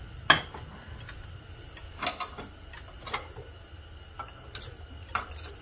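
Scattered metal clicks and clinks as a C6 transmission clutch drum is set into a bench snap press and the press arm is positioned over the spring retainer, the loudest click about half a second in.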